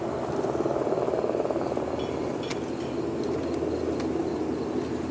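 A five-week-old tabby kitten purring: a steady, fast, low rumble.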